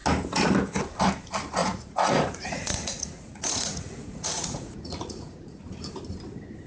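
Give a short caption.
Hand tools and loose metal engine parts clinking, clattering and knocking on a workbench as a chainsaw engine is taken apart, in quick irregular bursts.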